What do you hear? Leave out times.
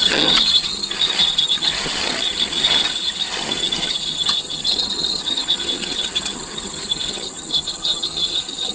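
Crickets chirping steadily in a high, flickering trill, with a few sharp clicks and knocks from handling.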